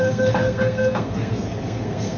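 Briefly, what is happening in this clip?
MTR Tsuen Wan Line train standing at a station platform.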